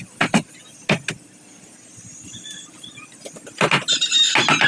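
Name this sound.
wooden boards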